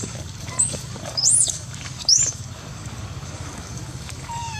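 Young long-tailed macaque giving short, very high-pitched squeals, four in the first two and a half seconds, each rising then falling in pitch. Near the end a lower, falling call follows.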